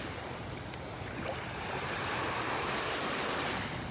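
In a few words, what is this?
surf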